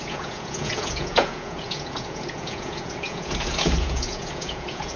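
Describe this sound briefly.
Hands stirring and lifting raw swimming-crab pieces in a steel bowl of marinade: faint sloshing and dripping of liquid, with many small clicks of shell.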